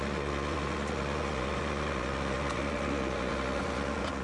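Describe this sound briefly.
Diesel engine of a three-axle Sisu off-road truck running steadily under load as the truck crawls over rough ground.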